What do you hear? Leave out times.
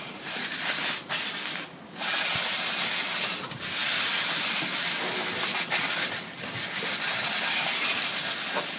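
Stiff broom bristles scraping and rubbing over stone paving in uneven strokes as a Weimaraner pushes and drags the broom.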